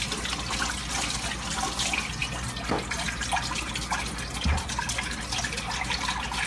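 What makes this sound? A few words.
water tap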